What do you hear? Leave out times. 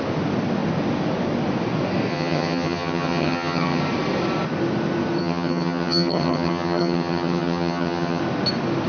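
Steady factory-hall hum with scattered light metallic clinks as connecting rods and measuring tools are handled on the work bench.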